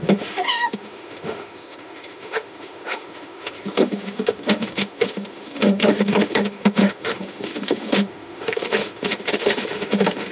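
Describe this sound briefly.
Toys and small household items knocking and rattling as they are handled and packed away: irregular clicks and clatters coming in quick clusters.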